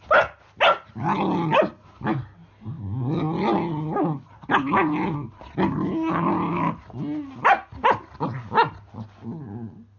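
Cocker spaniel puppy barking and growling at a spinning fidget spinner: a few sharp barks at the start, then long, wavering, howl-like growls broken by more short barks. She is too wary of the toy to grab it.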